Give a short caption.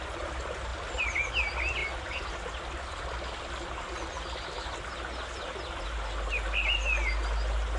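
Water trickling and running steadily.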